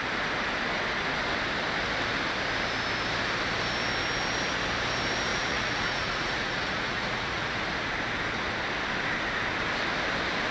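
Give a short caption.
Steady rushing wind noise from air flowing past a glider's onboard camera in flight.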